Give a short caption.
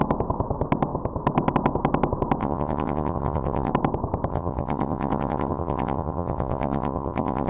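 PAW 049 Mk1 model diesel engine (a tiny compression-ignition glow-free motor) running on the bench, its sound slowed down so that each firing stroke is heard as a separate sharp pop in a fast, even string.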